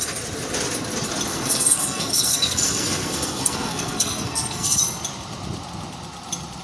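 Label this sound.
tram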